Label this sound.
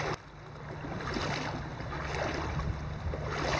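river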